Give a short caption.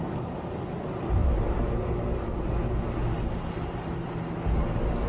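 Automatic car wash running, heard from inside the car.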